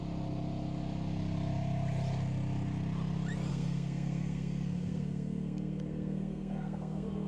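Side-by-side UTV engine running at low speed as it drives by on a dirt road, a steady low hum that grows louder about one and a half seconds in and eases off slowly.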